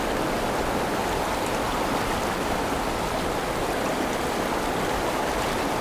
蘭陽溪, 員山鄉中華村 - Stream after Typhoon
Stream after Typhoon, Traffic Sound
Zoom H6 MS+ Rode NT4